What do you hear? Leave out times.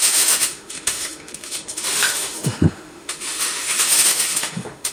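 Handling noise from foil-covered baking pans being moved into the oven: rustling bursts and light knocks.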